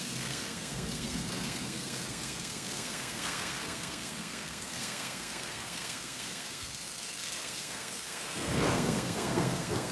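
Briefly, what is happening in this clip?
Steady rain falling through a thunderstorm.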